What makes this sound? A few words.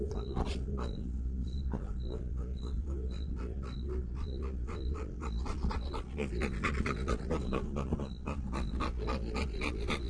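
dog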